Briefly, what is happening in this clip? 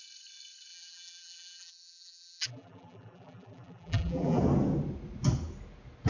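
Haas TM-1P CNC mill cutting copper under flood coolant.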